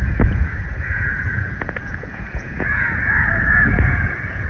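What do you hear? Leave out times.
A flock of crows cawing almost without a break, with a few faint chirps from smaller birds. Under them, a low wind rumble on the microphone swells and fades.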